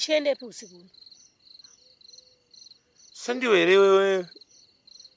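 Crickets chirping steadily in a high, pulsing trill.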